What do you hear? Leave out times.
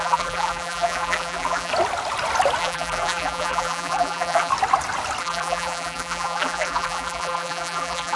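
A small stream running steadily, a continuous trickle full of small gurgles and splashes.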